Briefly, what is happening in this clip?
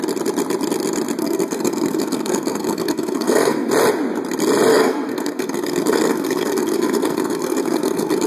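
Miniature V8 model engine running at a fast idle, revved up in short blips several times.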